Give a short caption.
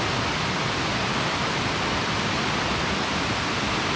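Steady rushing of a mountain stream and its cascades: an even hiss of water.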